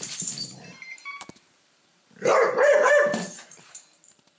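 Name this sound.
dog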